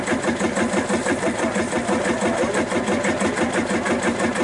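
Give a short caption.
Field Marshall tractor's single-cylinder two-stroke diesel, freshly started by a shotgun cartridge, running at idle with a rapid, even beat.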